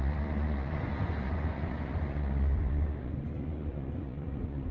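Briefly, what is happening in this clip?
Inside a Scania L113TRB bus: its 11-litre six-cylinder Scania DSC1171 diesel runs with a heavy low drone.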